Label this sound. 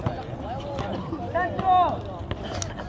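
voices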